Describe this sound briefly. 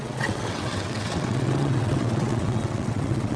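A road vehicle's engine running while on the move, with road and wind noise.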